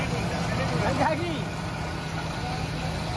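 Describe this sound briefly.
Street ambience: a steady low rumble of road traffic and engines.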